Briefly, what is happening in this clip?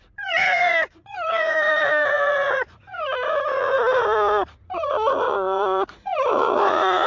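A man imitating a dog whimpering and howling in the cold: a string of about nine high whines, each sliding down in pitch, the later ones drawn out longer.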